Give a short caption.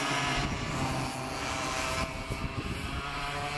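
A pack of cadet racing karts' small two-stroke engines running as they pass, several engines buzzing together.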